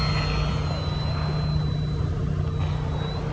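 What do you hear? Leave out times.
Electric motor and propeller of a foam-board RC model Kodiak throttling up for takeoff.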